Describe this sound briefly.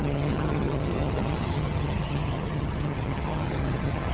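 City street traffic.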